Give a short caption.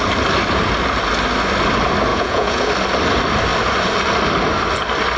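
Truck-mounted wood chipper on a MAN truck, running steadily and loudly as its loader crane feeds brush and branches into it.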